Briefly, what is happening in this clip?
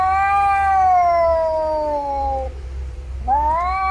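Cats in a face-off yowling.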